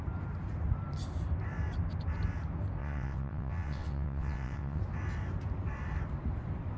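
A bird, crow-like, giving about seven short harsh caws in an even series, roughly one and a half a second, over a steady low rumble.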